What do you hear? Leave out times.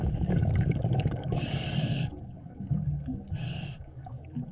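Scuba diver breathing through a regulator, heard underwater through the camera housing.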